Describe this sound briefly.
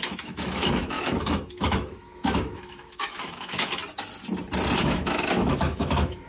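Bally 869 Fire Dance electromechanical slot machine running: two long stretches of dense mechanical clicking and rattling from its reels and works, with a low steady hum in the quieter stretch between them.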